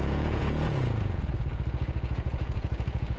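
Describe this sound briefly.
Off-road vehicle's engine under way.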